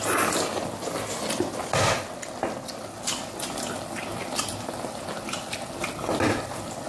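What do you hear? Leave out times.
Eating sounds: chopsticks clicking against a small ceramic rice bowl, a few sharp clicks spread out, with quiet mouth sounds of eating between them.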